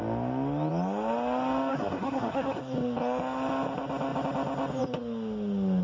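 Mazda RX-7's rotary engine revving: the pitch climbs over about two seconds, is held high for about three seconds with a brief dip partway, then falls back toward idle near the end.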